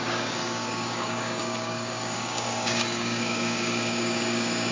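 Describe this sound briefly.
Central air conditioner outdoor condensing units running: a steady electric hum under the air noise of the condenser fan.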